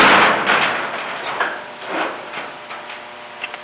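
A sheet-metal equipment-building door pushed shut: a loud clang right at the start that dies away over about a second, then a few lighter knocks and clanks as it settles and is latched.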